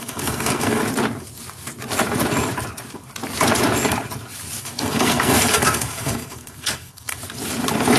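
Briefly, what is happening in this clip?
Walk-behind gas lawn mower being pull-started.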